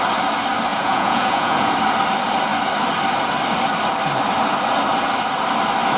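Steam hissing steadily from GWR 2-8-0 tank locomotive No. 5239 as it stands at the platform.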